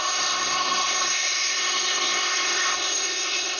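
Cordless DeWalt 6-1/2-inch circular saw running through a sheet of plywood: a steady motor whine over the hiss of the blade cutting, the pitch settling after about a second and a half.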